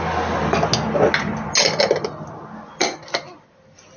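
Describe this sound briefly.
Kitchen clatter of spice jars and lids being handled on a worktop.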